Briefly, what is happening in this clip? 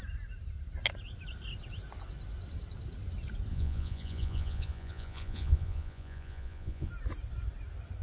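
Wind rumbling on a phone's microphone aboard a kayak.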